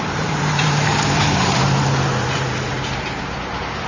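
A motor vehicle passing on the road: a low engine hum that swells about two seconds in and then fades, its pitch dropping slightly as it goes by.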